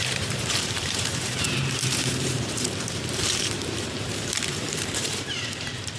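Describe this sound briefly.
Dry leaf litter crackling and rustling as long-tailed macaques move and forage.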